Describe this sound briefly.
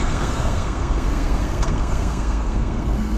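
Motorcycle engine running in traffic.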